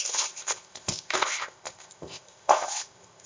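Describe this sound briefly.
A box of Upper Deck Ice hockey cards being opened by hand: a box cutter slicing the packaging with sharp taps and clicks.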